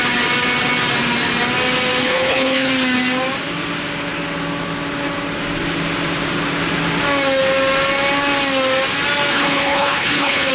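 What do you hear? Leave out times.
CLAAS Jaguar 940 self-propelled forage harvester working under load while chopping grass: a loud machine whine, with several tones whose pitch wavers slightly with the load.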